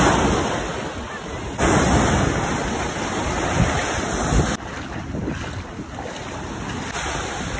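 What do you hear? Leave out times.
Ocean surf washing onto a beach, with wind rushing over the microphone.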